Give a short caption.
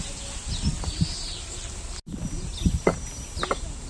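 Small birds chirping in the treetops.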